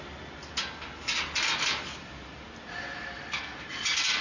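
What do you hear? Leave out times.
Metal machine frame and cover parts clattering and knocking in three short bursts while being fitted under a laminating machine's feeding platform, over a low steady hum.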